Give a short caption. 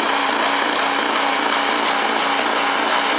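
A snowblower's small engine running steadily at a constant speed.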